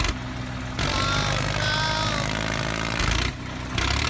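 Diesel tractor engine running at a steady idle, a low even chug, with the sound jumping abruptly about a second in and again near the end.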